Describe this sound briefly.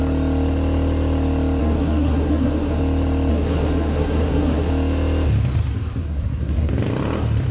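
Rebuilt single-cylinder engine of a Honda XR250 Tornado trail bike running, first at a low speed.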